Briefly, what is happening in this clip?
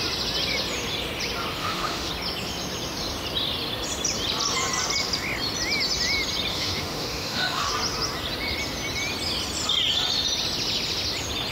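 Several small songbirds singing and calling at once: a dense, faint run of short high chirps and trills, with a few louder calls now and then.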